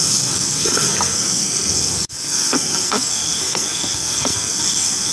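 Steady, high-pitched chorus of forest insects, with a few short, faint clicks scattered through it. The whole sound cuts out for an instant about two seconds in.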